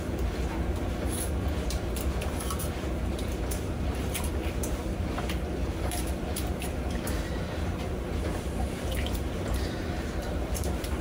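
Crushed pineapple in juice being scraped out of a can with a silicone spatula into a glass baking dish: faint wet squishing with scattered light clicks of spatula on can, over a low steady hum.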